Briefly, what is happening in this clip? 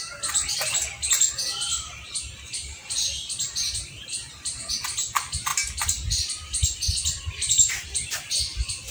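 Small birds chirping and tweeting on and off throughout, with scattered sharp clicks.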